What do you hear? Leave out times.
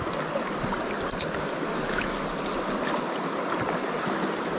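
Shallow river current running over a rocky riffle, a steady rush of water.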